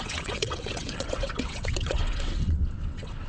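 Liquid pouring in a steady stream from a plastic jug into fluid already in a plastic bucket, splashing continuously.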